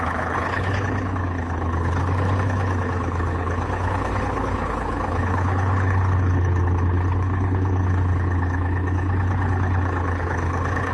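1972 Detroit Diesel 6V53 two-stroke V6 diesel idling steadily, freshly started from cold in freezing weather. The sound cuts off abruptly just before the end.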